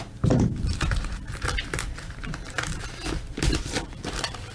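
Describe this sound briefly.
Plastic wrapping and tape being peeled and torn off a cardboard poster tube.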